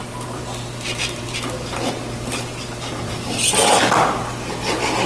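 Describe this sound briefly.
Light clicking and metallic clatter from a small robot's servo-driven gripper arm working as it picks up a ping pong ball.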